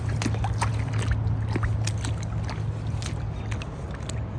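Small rubber rain boots splashing and sloshing through a shallow muddy puddle, a string of short, irregular splashes, over a steady low hum.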